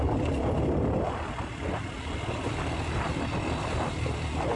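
ATV (quad) engine running as the quad drives along, its sound dropping a little about a second in.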